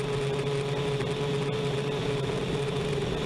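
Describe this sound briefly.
Unlimited hydroplane's Lycoming T55 gas turbine running flat out at racing speed, heard onboard over a steady rush of wind and water spray.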